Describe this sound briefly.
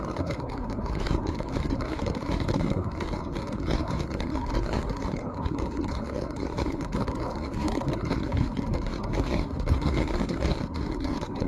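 Steady rushing and rumbling of a bicycle ride along a trail: wind on the microphone and tyres on the path, with many small clicks and knocks.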